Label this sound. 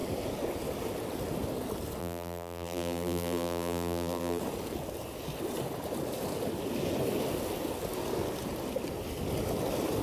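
waves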